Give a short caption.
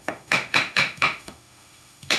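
Kitchen knife cutting a crumbly Lush bubble bar on a wooden cutting board.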